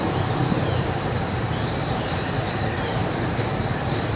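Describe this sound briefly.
Insects droning steadily on one high pitch over a background hiss, with a few short high chirps now and then.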